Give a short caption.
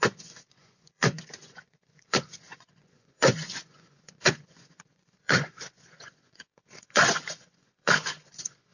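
An ice chisel struck repeatedly into river ice, chopping it away at the edge of a hole.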